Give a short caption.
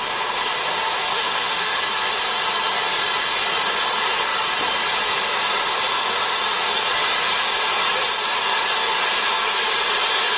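Steam locomotive blowing off steam: a loud, steady hiss with several steady whistling tones in it.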